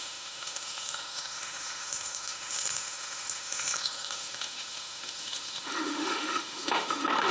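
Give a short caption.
Sliced onions and curry leaves sizzling in hot fat in an aluminium kadai, stirred with a steel slotted spatula that scrapes and taps against the pan, for light frying.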